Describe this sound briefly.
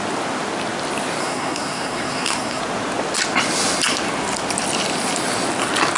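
Scattered short, sharp crunches and clicks of someone eating fried chicken-chop crumbs and french fries, over a steady faint hiss.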